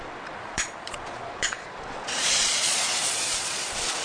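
A long-neck lighter clicking twice, then, about halfway through, a slow visco fuse catching and burning with a steady hiss.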